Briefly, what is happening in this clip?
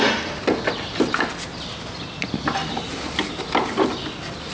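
Hand work on the ribbed accessory drive belt of a VAZ-2110 engine as it is pulled off the loosened alternator pulley: scattered knocks and rubbing of the belt against metal parts.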